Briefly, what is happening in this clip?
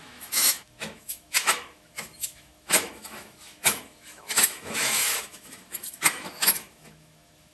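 Steel pieces being handled on a steel welding table: irregular knocks and clanks with a few longer scraping slides as plates and bar stock are moved and set in place.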